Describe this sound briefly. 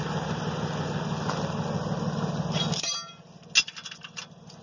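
A vehicle engine running steadily close by on a snowy road.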